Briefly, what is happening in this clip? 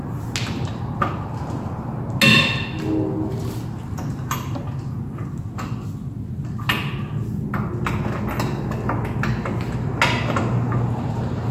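Hand tools on metal: scattered clinks and taps of a socket wrench and extension against a truck's front hub and steering knuckle.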